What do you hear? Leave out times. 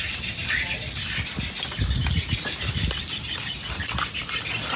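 Outdoor rural ambience: birds chirping and a steady high insect drone.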